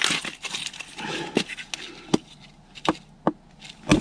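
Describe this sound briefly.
Dry sticks snapping and clattering as kindling is broken and laid in a small fire pit, a string of sharp cracks and clicks among rustling and crunching of clothing and snow.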